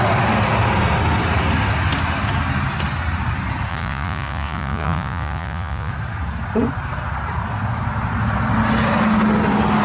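A steady low engine hum that grows louder near the end, with one brief knock about seven seconds in.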